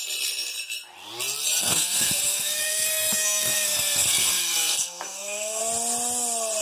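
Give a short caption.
A homemade saw made from a hair-dryer motor with a small cutting disc cuts through a PVC pipe.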